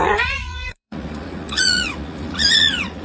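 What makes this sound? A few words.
cat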